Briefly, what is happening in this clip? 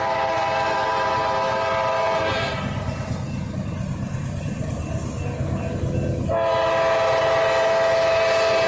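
Freight cars rolling past with steady wheel rumble and clatter on the rails.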